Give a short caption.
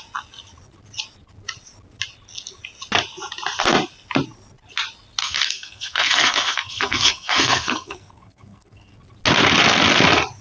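Handling noise from unboxing a smartphone: crinkling and rustling of the phone's protective sleeve as it is slid off, broken by a few sharp clicks and taps.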